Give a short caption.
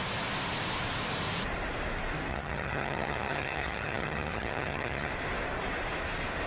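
Hurricane-force wind and heavy rain.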